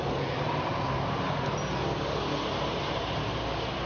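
A Weiand-supercharged hot-rod engine idling steadily at close range, a deep, even running note.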